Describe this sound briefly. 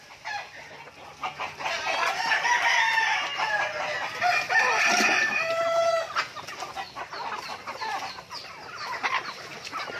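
A flock of hens and roosters clucking and calling around a feeding trough.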